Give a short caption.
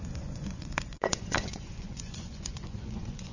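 Small fire of burning twigs crackling, with a few sharp pops over a low steady rumble.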